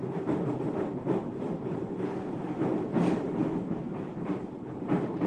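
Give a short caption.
Running noise of a JR Kyushu 303 series electric train, heard from inside a passenger car: a steady rumble of wheels on rail with irregular sharp clacks.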